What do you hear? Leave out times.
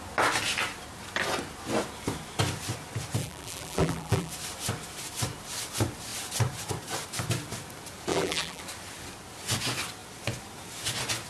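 A plastic dough scraper cutting through soft yeast dough and knocking on a wooden tabletop, with soft thuds as cut pieces of dough are set down.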